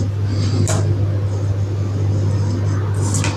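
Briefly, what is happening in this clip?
Tarot cards being laid down, picked up and slid on a glass tabletop: scattered light taps and clicks.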